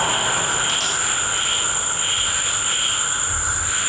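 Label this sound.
insects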